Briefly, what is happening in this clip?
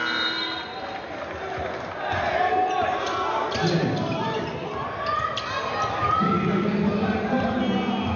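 A basketball dribbling and bouncing on a hardwood gym floor during play, among the voices of players and spectators echoing in a large gym.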